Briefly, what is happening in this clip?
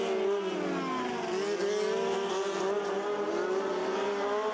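Several midget race car engines revving, their pitch rising and falling over and over as the cars accelerate and lift off around the track, with more than one engine heard at once.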